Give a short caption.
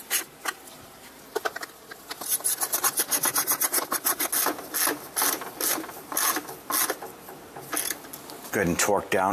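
Socket ratchet clicking in quick runs as the intake manifold bolts are run down, in several bursts with short pauses between them.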